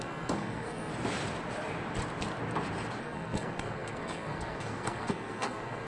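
Steady workshop hum with a low drone, and several light clicks and knocks scattered through as cut pieces of material are handled and dropped on a cutting table.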